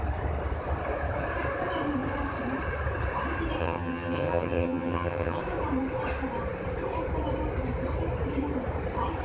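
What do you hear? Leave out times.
Osaka Metro 5300 series subway train running through a tunnel, heard from inside the car: a steady low rumble of wheels and running gear with a steady humming tone over it. A voice talks on and off over the train noise.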